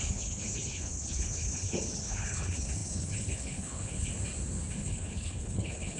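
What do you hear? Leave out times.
Summer outdoor ambience: insects keep up a steady high-pitched drone.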